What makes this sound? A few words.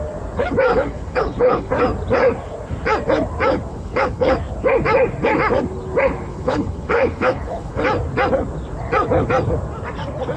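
dog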